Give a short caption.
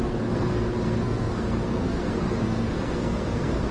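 Steady rumble and hum of a train standing at a station platform with its doors open.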